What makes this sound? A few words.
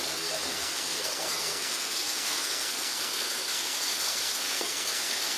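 hiss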